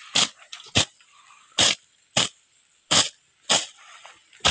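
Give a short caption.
Machete (coupe-coupe) slashing grass.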